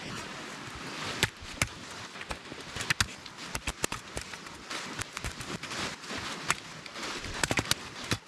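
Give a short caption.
Machete chopping into the husk of a green drinking coconut: many sharp strikes, some in quick runs.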